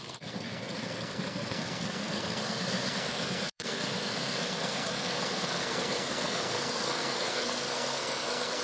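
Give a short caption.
Walk-behind rice reaper's small air-cooled petrol engine running steadily as the machine cuts standing rice with its cutter bar.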